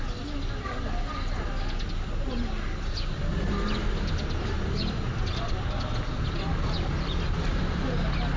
Daniao, Dawu Township, 大武鄉大鳥 - Tribal main road
Beside the road, Traffic sound, Tribal main road, Residents gather to prepare for a ride, birds sound
Binaural recordings, Sony PCM D100+ Soundman OKM II